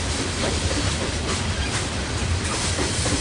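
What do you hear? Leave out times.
Loaded coal hopper cars of a long freight train rolling past on a curve: a loud, steady rumble of steel wheels on rail with clickety-clack over the joints and a brief wheel squeal now and then.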